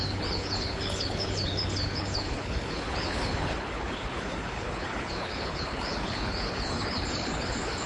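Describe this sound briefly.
Woodland birdsong in early spring.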